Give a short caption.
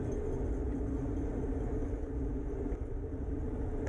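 Steady rush of wind and road noise on a racing cyclist's camera microphone at race speed, with a low steady hum from the tyres on the road.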